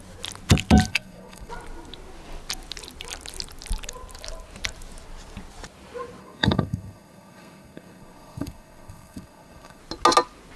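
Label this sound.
tableware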